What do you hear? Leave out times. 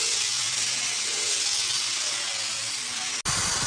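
Electric disc sander running against pine, a steady high hiss of abrasive on wood.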